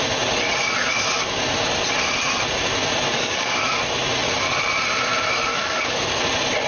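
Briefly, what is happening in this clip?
Belt grinder grinding a steel knife blade made from a spanner: a steady abrasive rasp of metal on the running belt.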